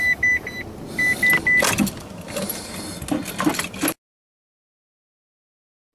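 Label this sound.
car warning chime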